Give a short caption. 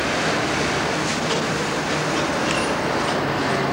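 Tram works car hauling flat wagons rolling past on street tram track.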